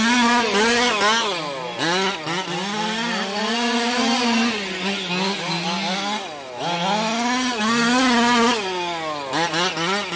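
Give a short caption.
Small two-stroke gas engines of two large-scale RC dirt-oval cars running hard.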